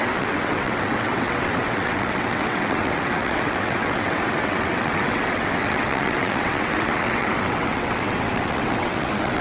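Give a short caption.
Steady rushing of flowing water, an even, unchanging noise without any distinct splashes or knocks.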